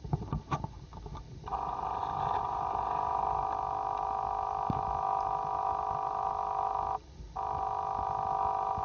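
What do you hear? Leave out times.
Water running into a bathtub, with a steady whine from the tap. The whine cuts out and comes back several times, and a few sharp knocks fall in between.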